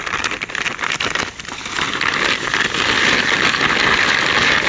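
Dry rice straw rustling and crackling as it is gathered up by hand, growing louder from about one and a half seconds in.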